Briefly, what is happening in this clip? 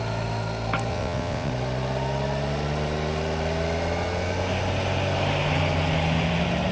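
Kawasaki Ninja 1000's inline-four engine pulling at low speed in a low gear, its pitch slowly rising.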